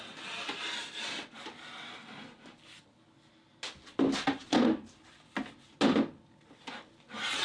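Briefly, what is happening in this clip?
A cloth rubbing over rough pallet-wood boards in long wiping strokes.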